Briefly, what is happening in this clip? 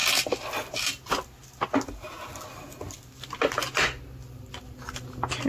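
Hands rubbing and pressing glued paper flat onto a journal page on a craft table.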